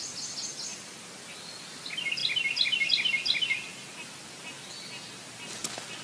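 Bird chirping: a quick run of short, high, repeated notes between about two and four seconds in, over faint outdoor hiss, with one sharp click near the end.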